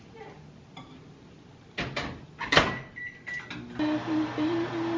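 Microwave oven door shut with a clack, a couple of short keypad beeps, then the microwave starts up about four seconds in and runs with a steady hum.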